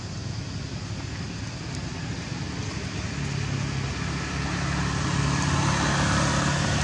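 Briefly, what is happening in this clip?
Road traffic with a low engine hum.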